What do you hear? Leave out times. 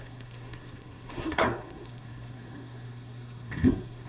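Steel rebar hanging bars of a Pit Barrel Cooker clinking and knocking against the barrel rim as they are set back in place, a few separate metal clicks.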